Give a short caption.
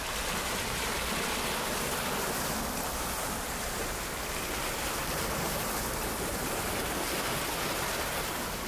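Ocean waves washing in over a steady hiss of white noise.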